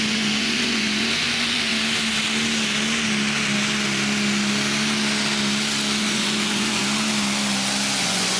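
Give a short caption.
Turbocharged diesel engine of a pulling tractor at full throttle, hauling the sled down the track.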